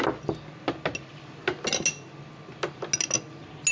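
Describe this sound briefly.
Dishes and utensils clinking: irregular light taps and clinks, some with a short bright ring.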